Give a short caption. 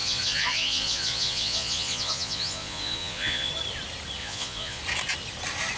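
Wild turkeys calling from the roost amid a chorus of songbirds: many short falling calls and two long rapid trills.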